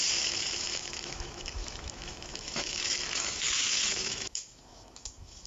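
Rustling and crackling of dry leaves, twigs and moss as someone moves about and handles them, stopping with a sharp click about four seconds in.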